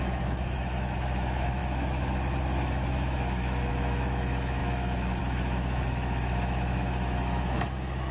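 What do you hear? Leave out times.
Bobcat 753 skid steer's four-cylinder diesel engine running steadily.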